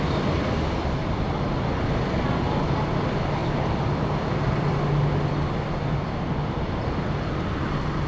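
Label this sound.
road traffic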